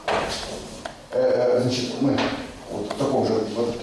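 A man speaking in phrases, lecturing.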